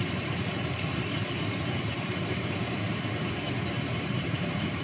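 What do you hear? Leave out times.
Steady rumbling hiss of a gas stove burner under a lidded stainless steel wok, with the food cooking inside.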